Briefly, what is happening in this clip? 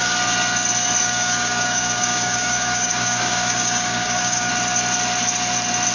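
Motor-driven grain mill of the kind used for husking paddy, running steadily: a constant machine hum under a fixed high whine, with no change in speed.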